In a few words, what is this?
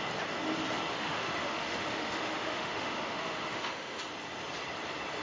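freight train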